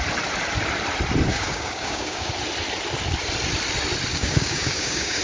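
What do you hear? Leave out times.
Steady rush of falling water from a small rock waterfall feeding a garden pond, broken by irregular low rumbles of wind on the microphone.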